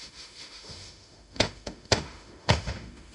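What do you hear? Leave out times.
A rag wiped and slapped against the cab and bodywork of a JCB 3DX backhoe loader: soft rubbing.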